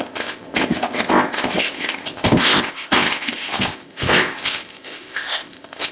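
Foil trading-card pack wrappers crinkling and rustling in the hands as packs are handled, in irregular bursts.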